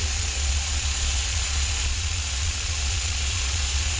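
Sportfishing boat's inboard engine idling steadily with a deep, even rumble, just started and running.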